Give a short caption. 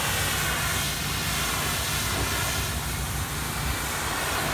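Hotsy hot-water pressure washer jet blasting against brickwork: a steady loud hiss of spray over the low hum of the machine.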